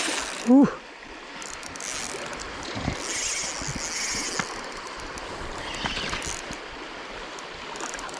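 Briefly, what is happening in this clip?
A hooked smallmouth bass splashing at the surface of the water in several separate bursts as it fights the line.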